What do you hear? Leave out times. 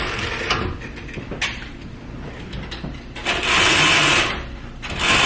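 Roller shades being raised by hand: each pull on the bead-chain cord gives a whirring, ratcheting rattle from the shade's clutch. Six pulls, in two sets of three with a pause between.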